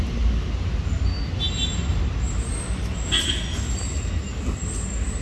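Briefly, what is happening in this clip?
Steady low rumble of road traffic.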